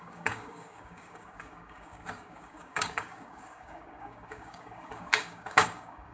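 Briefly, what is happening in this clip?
A few scattered clicks and taps of keys on an external computer keyboard.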